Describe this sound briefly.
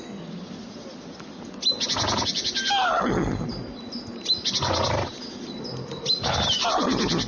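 A horse whinnying several times, each call starting high and sliding down in pitch. Birds chirp and trill high above it.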